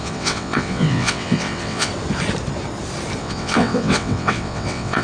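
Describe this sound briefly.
Kitchen knife mincing fresh rosemary on a wooden cutting board. The blade strikes the board in a dozen or so irregular, sharp knocks.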